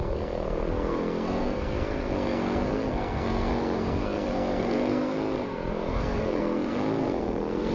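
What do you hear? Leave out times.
Snow bike's dirt-bike engine under load while riding, its revs rising and falling continually over the rumble of the track and wind.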